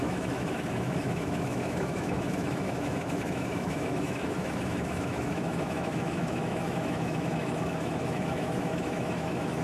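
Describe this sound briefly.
Engine of a Billard T75 narrow-gauge locotracteur running steadily, heard from inside its cab as it moves along the track.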